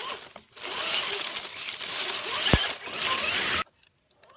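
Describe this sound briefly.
RC4WD Trailfinder 2 scale Jeep crawler driving over rocks and dry leaf litter: irregular crunching and crackling of leaves and grit under its tyres, with a small electric motor whirring.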